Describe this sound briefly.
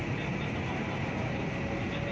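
Electric commuter train (KRL) heard from inside the carriage as it runs and gathers speed after leaving a station. Wheels run steadily on the rails under a faint rising motor whine.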